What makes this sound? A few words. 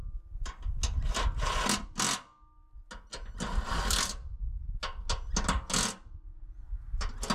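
impact wrench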